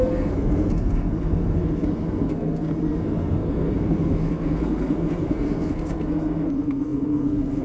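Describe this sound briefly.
Camping car driving on a road, heard from inside the cab: a steady engine drone and tyre noise, with small rattles and clicks from the cabin.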